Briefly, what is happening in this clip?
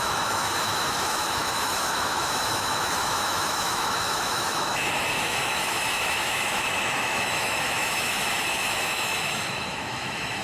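Fighter jet engines running loud and steady.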